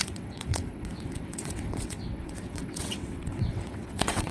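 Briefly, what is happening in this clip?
Protective plastic film being peeled off a metal nail stamping plate: irregular crackling and crinkling.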